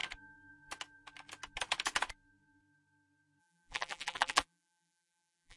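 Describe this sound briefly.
Computer keyboard typing in short bursts of rapid keystrokes.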